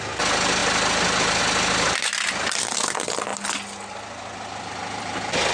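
Car tyre rolling over plastic toys, with a cluster of sharp plastic cracks about two to three and a half seconds in as the pieces break, over a car engine idling.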